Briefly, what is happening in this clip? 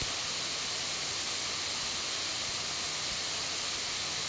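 Steady microphone hiss with a faint low electrical hum, broken by a few faint short clicks.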